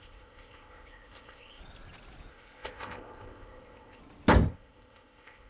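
The bonnet of a Volvo XC40 Electric is pulled down and slammed shut, making one loud thud just under four and a half seconds in. A fainter knock comes about a second and a half before it.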